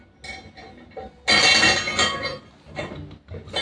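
Metal clinking and clanking from a grip-training loading pin, its chain and steel block handle being handled and set up, with a few light clinks, then a louder ringing clatter about one and a half seconds in.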